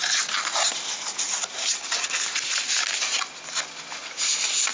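Cardboard product box handled and turned over in the hands: a run of short, dry rustles and scrapes, thinning out for the last second or so.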